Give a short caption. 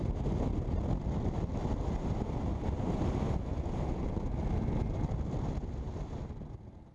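Bass boat running at speed under outboard power, engine and hull noise buried under heavy wind buffeting on the microphone.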